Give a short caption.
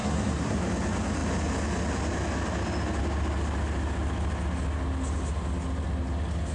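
GE ES44AC diesel locomotive passing close by at low speed, its V12 engine running with a steady deep drone.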